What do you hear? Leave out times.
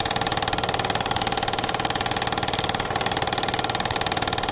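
A steady machine hum with several held tones, unchanging throughout.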